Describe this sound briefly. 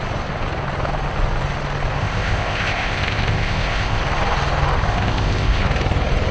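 AH-64 Apache attack helicopter's rotors and turbine engines running loudly.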